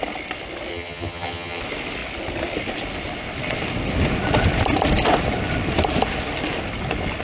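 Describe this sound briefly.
Mountain bike ridden along a dirt trail, heard from a helmet-mounted camera. Tyres roll over dirt and the bike clicks and rattles, with swells of low rumble.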